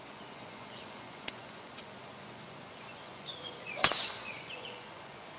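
A golf driver striking a ball off the tee: one sharp, loud crack about three and a half seconds in. Two fainter clicks come a couple of seconds before it.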